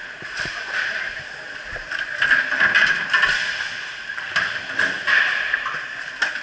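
Indistinct rink hubbub with scattered knocks and clatter, about four sharp knocks spread through it.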